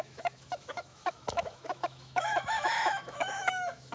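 Gamecock roosters clucking in short, quick clucks, with a rooster crowing for about a second and a half from around halfway through. A sharp click sounds once about a third of the way in.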